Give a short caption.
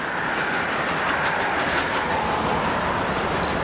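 Victorian Railways K class 2-8-0 steam locomotive K153 and its train of carriages rolling slowly through the yard's pointwork, with wheels clattering over the rail joints and a steady noise of the train running throughout.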